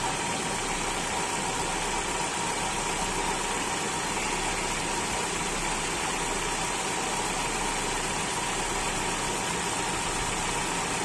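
Hyundai H1 van engine idling steadily, with the air-conditioning switched on for a cooling test after an A/C repair.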